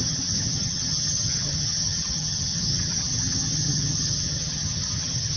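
Steady high-pitched insect chorus outdoors, with a low steady rumble underneath and a few faint short chirps.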